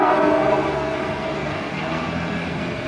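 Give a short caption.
Amtrak diesel locomotive's air horn sounding as the train approaches.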